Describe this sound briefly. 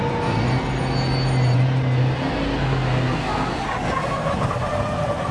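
Giant mining haul truck running on a haul road.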